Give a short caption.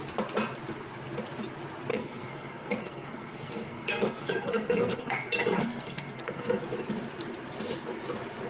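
Wooden spatula scraping and knocking on a steel plate and an electric cooker's metal pot as chopped okra is pushed in and stirred with frying onions and spices. The knocks are irregular.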